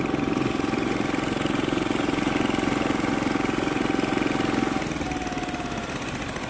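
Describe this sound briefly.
Turbocharged 10 hp Yanmar-clone single-cylinder diesel on a racing lawn mower, running hard under load at speed.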